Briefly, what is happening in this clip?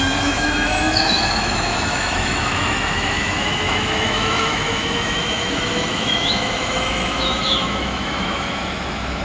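Southeastern Class 465 Networker electric multiple unit running into the station: a layered electric traction whine falls slowly in pitch as the train slows, over the rumble of wheels on rail.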